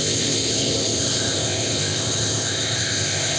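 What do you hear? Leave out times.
Small engine-driven power sprayer running steadily at a constant pitch, pumping apple spray mix from a drum through its hose.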